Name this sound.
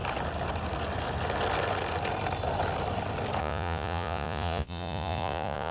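toy truck wheels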